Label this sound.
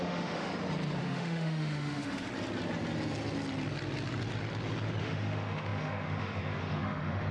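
propeller aircraft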